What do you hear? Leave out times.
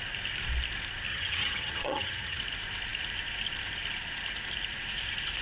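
Water from a small solar-powered fountain pump splashing steadily into a plant-pot basin.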